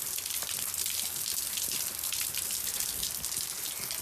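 Rain falling on a wet concrete driveway: a steady hiss with many single drops ticking close by.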